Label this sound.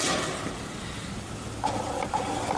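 room tone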